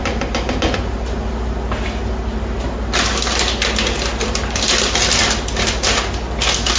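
Pan of tomato-and-shrimp soup simmering, with rapid crackling and popping. It starts as scattered clicks, quiets for a moment, then turns dense and busy about three seconds in. A steady low hum runs underneath.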